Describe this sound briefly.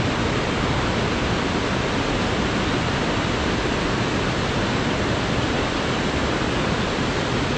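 Steady rush of water pouring from the dam's spillway gate into the tailwater, an even constant noise.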